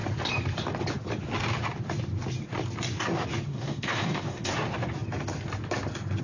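Handling noise of a fabric motorcycle tail bag being shifted and fastened onto the rear seat: irregular rustles of the bag and its straps with scattered small clicks and knocks.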